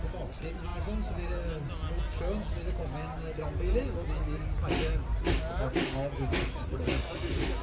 Oslo, Radhusbrygge, Fanfare
Norway, Oslo, port, fanfare, binaural
4 June 2011, 12:42